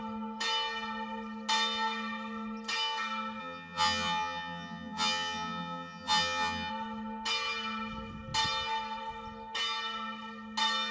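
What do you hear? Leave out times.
Full peal of four swinging church bells, tuned on G-flat and hung in the Tyrolean manner, rung together for midday.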